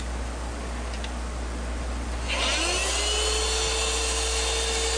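Heat gun switched on about halfway through: its fan motor spins up with a rising whine, then runs steadily with a rush of hot air, shrinking heat-shrink tubing over a soldered wire bundle.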